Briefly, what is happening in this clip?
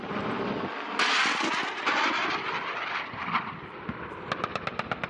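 Machine-gun fire: rapid, evenly spaced reports in long strings, with an attack helicopter passing overhead.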